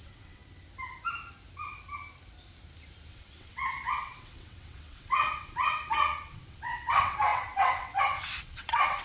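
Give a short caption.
Small dog giving short high-pitched yelps in quick runs while it is held down and its ticks are picked off.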